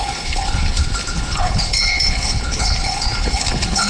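Bells on a flock of sheep and goats ringing, with a short low call starting near the end.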